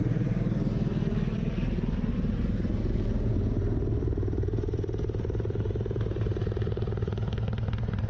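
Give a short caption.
Sikorsky S-76C helicopter flying overhead and away, its rotors and twin turbines running with a sound that sweeps up and down in pitch as it passes.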